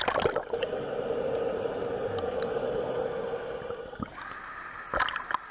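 Pool water splashing as the camera goes under, then a muffled underwater rumble and gurgle for a few seconds, then splashes again as it comes back up.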